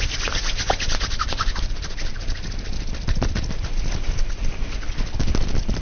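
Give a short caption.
Hands rubbing and brushing close to the microphone, making a fast, scratchy rustle.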